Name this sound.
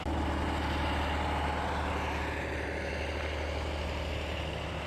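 truck engine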